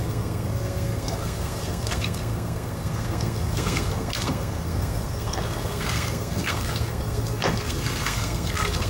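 Small rowboat being rowed: oars dipping and splashing, with scattered knocks from the oars, over a steady low rumble. A sharp knock comes about seven and a half seconds in.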